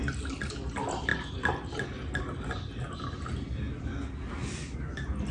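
White wine poured from a bottle into stemmed wine glasses: a faint, steady trickle of liquid with small ticks scattered through it.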